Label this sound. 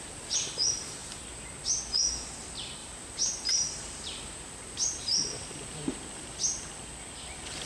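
bird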